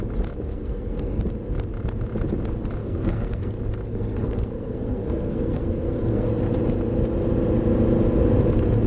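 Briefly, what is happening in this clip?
Jeep Cherokee XJ's 2.1-litre four-cylinder turbodiesel running under load, heard from inside the cabin, its note rising and falling with the throttle. The body and suspension knock and rattle over the rough track.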